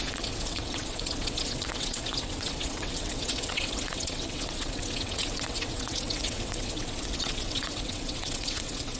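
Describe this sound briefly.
Bacon sizzling in a steel frying pan: a steady hiss of hot fat with frequent sharp pops and crackles throughout.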